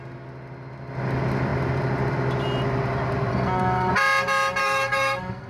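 Semi-truck tractor's air horns sounding a multi-note chord. One blast cuts off just after the start, a few short blasts come about four to five seconds in, and a long blast starts near the end. A diesel engine drones steadily between the blasts.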